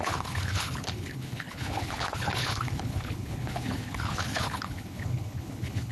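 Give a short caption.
Wet sand-cement chunks crunching and crumbling under bare hands in a pan of water, with many gritty crackles, bits dropping into the water and water trickling.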